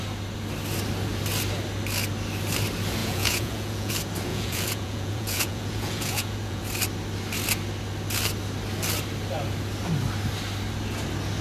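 A fin comb scraping through the bent fins of a chiller's condenser coil to straighten them: a series of short scraping strokes, roughly one or two a second, that stops about nine seconds in. A steady low hum lies under it.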